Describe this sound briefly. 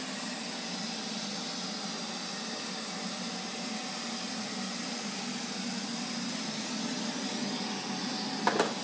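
Neato XV-25 robot vacuum cleaner running at a steady level: the constant high noise of its suction motor and brush, with a few steady tones over the hiss.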